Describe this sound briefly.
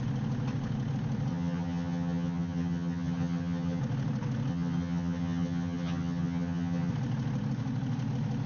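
Diesel railcar running, heard from right under the carriage: a loud, steady deep drone from the underfloor diesel engine and driveline mixed with the wheels rolling on the rails, holding the same level throughout.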